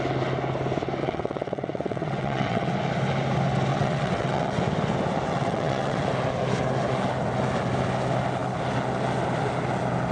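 RAF Westland Sea King search-and-rescue helicopter in low flight, its twin turboshaft engines and main rotor making a steady low hum and rotor chop, with a slight dip in loudness about two seconds in.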